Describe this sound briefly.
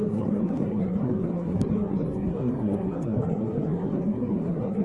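Airbus A320 cabin noise in flight: a constant low rushing drone of engines and airflow, with a faint steady hum running through it.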